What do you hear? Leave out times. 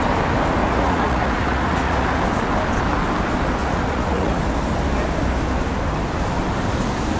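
Steady road traffic noise of cars and a bus moving around a large traffic circle, heard from an open upper deck: an even, unbroken rumble with no single event standing out.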